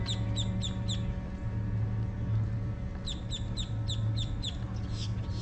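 A songbird sings two short phrases, each of about six quick, high, repeated notes at roughly four a second; the second phrase comes about two and a half seconds in. A steady low rumble runs underneath.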